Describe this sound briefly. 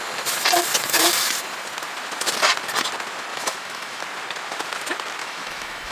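Steady hiss of rain on the tent with frequent sharp clicks and crackles, and a few louder metal clinks of cookware.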